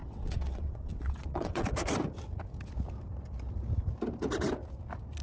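Sheet-metal service panel of an air-conditioner condenser being handled and fitted back onto the cabinet, metal scraping and rattling in two short bursts about one and a half seconds in and again about four seconds in.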